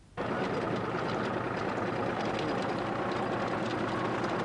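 Motor sledge's engine running steadily with rapid clicking from its caterpillar tracks. It starts abruptly about half a second in.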